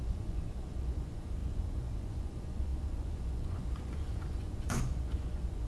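Steady low room hum, like ventilation running, with a few faint ticks and then one sharp click near the end as hands handle the printer's wiring.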